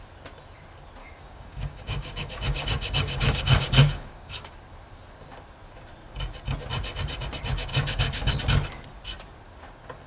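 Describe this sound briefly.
A pointed steel hand tool scraping and cutting anti-slip grip grooves into a wooden knife handle held in a vise.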